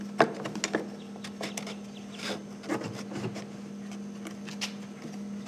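Small clicks, taps and rubbing from the plastic latch handle and its pin being fitted over the latch cable in a Mercury Verado outboard cowling, with a few sharper clicks about half a second and half a second in.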